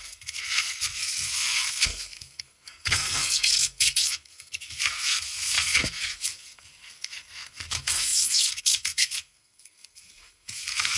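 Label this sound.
foam box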